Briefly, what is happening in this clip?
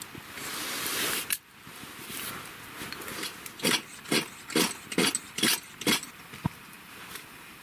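Pressure lantern being pumped by hand: a sharp click.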